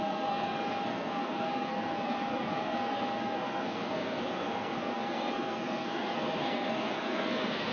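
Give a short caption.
Boeing 777's GE90 turbofan engines at taxi power.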